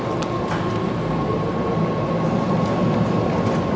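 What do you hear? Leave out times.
Docklands Light Railway train running at a station platform: a steady high whine over a constant rumble.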